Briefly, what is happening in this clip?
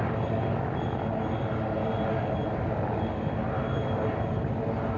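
Aircraft engine running steadily at a constant pitch, with a faint high whine that comes and goes.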